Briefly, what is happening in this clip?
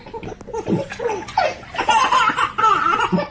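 A toddler laughing in repeated bouts.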